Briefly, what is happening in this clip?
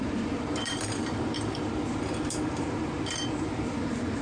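A few sharp metal clinks as a wire-mesh skimmer knocks against a stainless-steel cooking pot, over a steady low hum.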